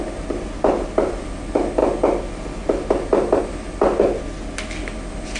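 Stylus or pen tapping and scratching on a writing surface as words are handwritten: a quick series of short ticks and strokes, a dozen or more, thinning out near the end.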